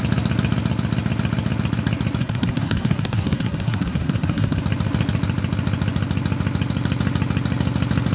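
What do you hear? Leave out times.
1957 Harley-Davidson Panhead V-twin idling steadily through its vintage exhaust, a low, deep note with the loping three-beat idle of an old Harley.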